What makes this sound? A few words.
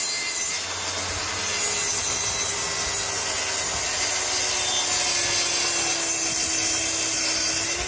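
circular saw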